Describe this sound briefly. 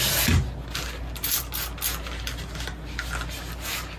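Paper towel wiping and rubbing over a fused glass panel.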